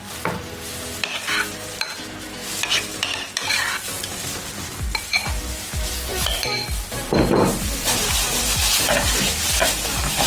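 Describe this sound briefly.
Thick, wet masala marinade being scraped out of a bowl with a spoon and spread over raw chicken, with repeated sharp taps and scrapes of the spoon.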